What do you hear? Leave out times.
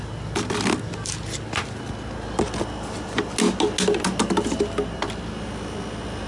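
A plastic water bottle handled in the hand: scattered sharp clicks and crackles of thin plastic.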